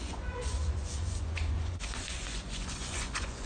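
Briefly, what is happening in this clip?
Brown kraft paper being handled and folded by gloved hands: irregular rustles and crinkles with scattered light taps on a table.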